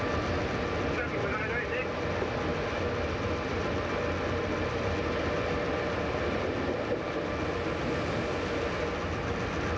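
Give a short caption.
X class diesel-electric locomotive's engine running steadily, heard from inside its cab, with a few steady tones held over the noise as the locomotive rolls slowly along the track.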